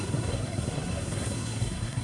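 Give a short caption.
A small engine running close by with a fast, even pulse.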